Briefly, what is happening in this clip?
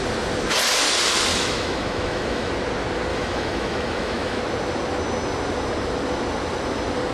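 SEPTA Silverliner IV electric multiple-unit commuter train rolling slowly past, with a steady rumble of wheels on rail and a constant hum.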